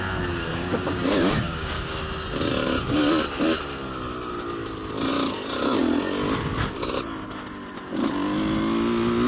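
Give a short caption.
2003 Kawasaki KX125's 125cc single-cylinder two-stroke engine being ridden: it revs up again and again, climbing in pitch through the gears and dropping back as the throttle is closed.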